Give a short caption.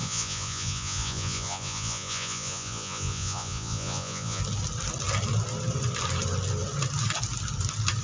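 Fried rice vermicelli sizzling in a wok, a steady hiss with fine crackles throughout.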